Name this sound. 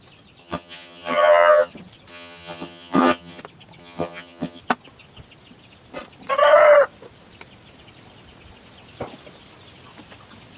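animal calls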